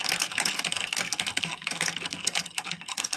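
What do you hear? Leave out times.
Fast typing on a Deck Legend mechanical keyboard.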